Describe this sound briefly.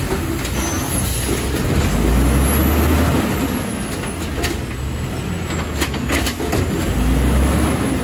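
Automated side-loader garbage truck at work: its diesel engine revs up again and again as the hydraulic arm lifts and empties carts, with a few sharp knocks from the carts and arm.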